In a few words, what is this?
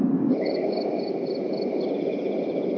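animal calls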